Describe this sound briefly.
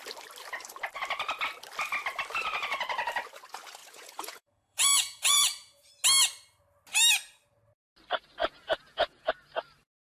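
Blue-and-gold macaw squawking.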